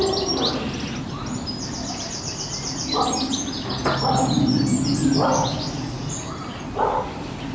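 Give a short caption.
Garden songbirds chirping and singing, several at once.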